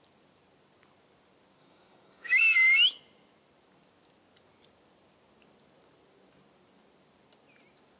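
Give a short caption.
Insects drone steadily at a high pitch across a summer field.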